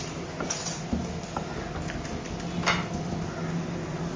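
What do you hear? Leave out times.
A steady low hum with scattered sharp taps and knocks of a wooden rolling pin and hands working naan dough on a stone slab.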